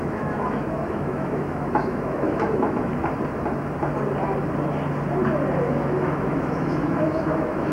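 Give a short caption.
Indistinct chatter of many students talking at once in a classroom, over a steady low hum, with a few sharp knocks.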